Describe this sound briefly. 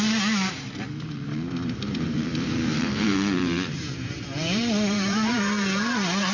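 Enduro dirt bike engines revving up and dropping back over and over, the pitch climbing and falling with the throttle. There are a few sudden jumps in level and tone where the sound changes abruptly.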